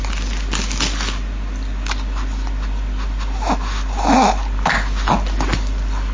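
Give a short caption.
Shih tzu chewing bread, with many small crunching and mouth sounds.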